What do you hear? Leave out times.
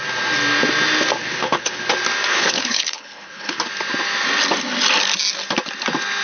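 Electric cone log splitter: the motor-driven threaded steel cone screws into log rounds and bursts them apart, with dense cracking, snapping and splintering of wood, over a steady motor whine. The splitting goes in bouts with a few brief lulls between pieces.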